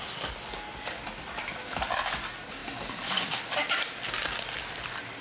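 A cardboard trading-card blaster box being opened by hand and its foil-wrapped packs pulled out and handled: irregular crinkling and rustling with light knocks, in several short flurries.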